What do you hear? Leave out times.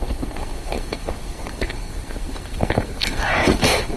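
Close-miked mouth sounds of a person eating cream cake: soft, wet chewing and lip smacks.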